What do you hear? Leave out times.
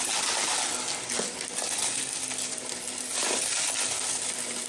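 Shark upright vacuum cleaner running over carpet, sucking up scattered grit, glitter and small crumbly bits that rattle and crackle up through the head and hose. The motor's steady hum runs under the uneven clatter of debris, which swells and thins as the head passes over thicker and thinner patches.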